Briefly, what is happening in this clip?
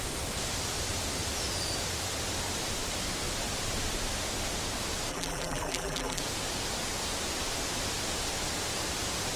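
Wind blowing through tall meadow grass and trees: a steady rushing hiss with an uneven low rumble underneath.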